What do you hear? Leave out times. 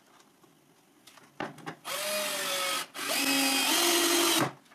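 Cordless drill-driver driving screws through a pine stop block into plywood.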